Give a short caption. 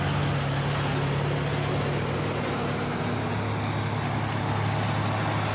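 Diesel engines of John Deere tractors running steadily under heavy load as they pull ploughs through the soil, a continuous low engine drone.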